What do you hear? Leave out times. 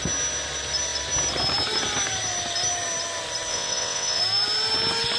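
A small electric motor whining steadily.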